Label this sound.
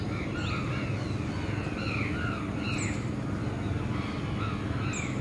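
crow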